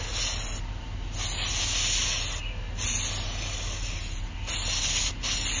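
Aerosol can of CRC De-squeak spraying a gritty anti-squeal compound onto a bicycle disc brake rotor, hissing in about five short bursts with brief pauses between them.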